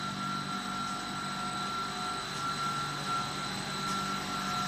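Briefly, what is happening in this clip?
PVC spike-back anti-slip mat production line running: extruder and roller drive motors giving a steady hum with a constant high whine.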